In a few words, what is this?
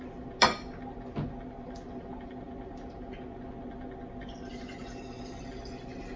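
running water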